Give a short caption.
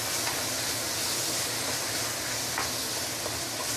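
Cabbage sizzling in hot oil in a stainless steel wok, stirred with a wooden spatula that knocks against the pan now and then.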